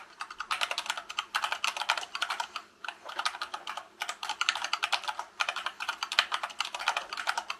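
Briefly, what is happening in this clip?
Steady fast typing, about 60 words a minute, on a hand-wired Dactyl Manuform split keyboard. Its Gateron Brown tactile switches are silicone-lubed and sit in a wood-filament printed case.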